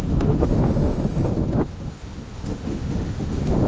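Wind buffeting the microphone: a loud, low rumble that eases briefly a little past the middle, then builds again.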